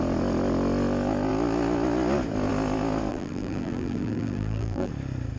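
KTM 450 Rally's single-cylinder four-stroke engine pulling hard under acceleration. The revs climb for about two and a half seconds, break at a gear change, pull again briefly, then fall away as the throttle closes. There is a short knock about five seconds in.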